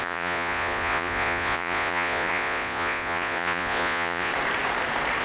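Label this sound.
audience applause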